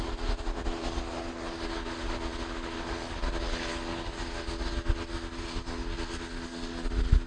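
Short 360's twin Pratt & Whitney Canada PT6A turboprop engines running at taxi power: a steady propeller drone with several held tones. Irregular low rumbles of wind on the microphone run underneath.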